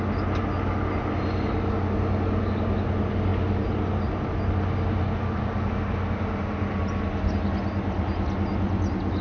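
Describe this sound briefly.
Lyd2 narrow-gauge diesel locomotive's engine running steadily as the train approaches, a low, even hum.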